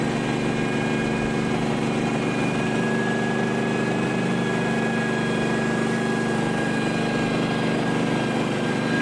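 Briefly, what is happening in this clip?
Woodland Mills HM126 bandsaw mill running on its Kohler gasoline engine while the blade saws a board off a squared log.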